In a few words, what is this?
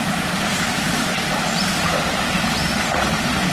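animal call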